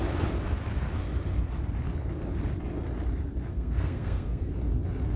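Steady low rumble with a faint hiss: background noise on the camera microphone, with no distinct event.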